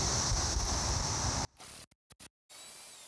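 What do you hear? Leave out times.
Corded electric impact wrench running on the lower shock-fork bolt of a coilover, breaking it loose.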